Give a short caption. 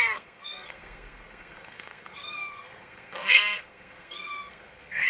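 Kittens mewing.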